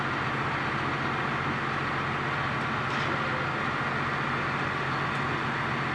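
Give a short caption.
Heavy diesel engine of a Hitachi Zaxis 350 crawler excavator running steadily.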